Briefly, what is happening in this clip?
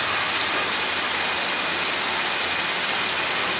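Steady rushing noise, like running or falling water, with no distinct knocks or calls.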